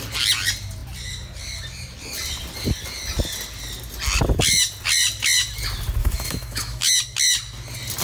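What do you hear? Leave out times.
Sun conures squawking: loud, shrill calls that come in clusters of quick repeats, with softer chirps between the clusters.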